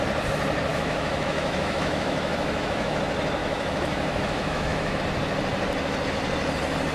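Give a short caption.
Fire truck engine idling steadily.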